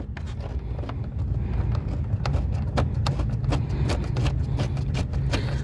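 Scattered, irregular light clicks and knocks of a bolt and metal and plastic parts being handled while the cooling-fan shroud bolt is fitted, over a steady low hum.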